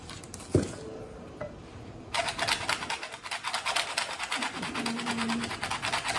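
A wedge of parmesan grated by hand on a flat handheld cheese grater: rapid, even scraping strokes that start about two seconds in. A single knock comes about half a second in.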